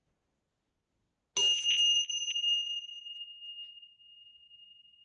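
A small metal chime struck sharply a little under one and a half seconds in, with a few quick strikes close together, then a single clear high tone ringing on and slowly fading away.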